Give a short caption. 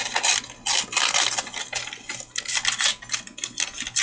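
Paper rustling and crinkling with light irregular taps, as small cut paper scraps are handled and pulled out of a paper envelope.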